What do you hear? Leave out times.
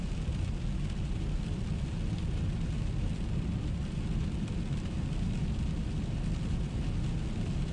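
Steady road noise heard inside a car's cabin while driving on a wet highway: a low rumble of tyres and engine with a lighter hiss above it.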